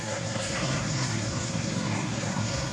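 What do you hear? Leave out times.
A steady low motor hum, like an engine running, over a constant hiss.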